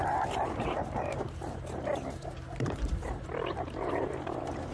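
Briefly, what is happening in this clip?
A group of meerkats growling and chattering in irregular bursts while they feed on watermelon.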